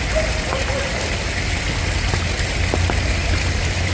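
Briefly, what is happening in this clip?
Light rain falling on wet foliage, a steady hiss with scattered sharp drips ticking now and then over a low rumble.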